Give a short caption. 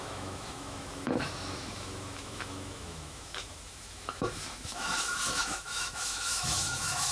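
A graphite-filled PTFE piston ring is rubbed by hand on 800-grit wet and dry paper over a flat plate, lapping it down to thickness: a soft, steady scrubbing.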